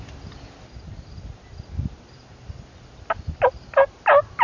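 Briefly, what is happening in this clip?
Hen-turkey yelping on a hunter's turkey call.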